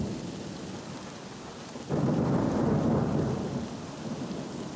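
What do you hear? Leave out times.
Thunder rolling in long low rumbles over steady rain.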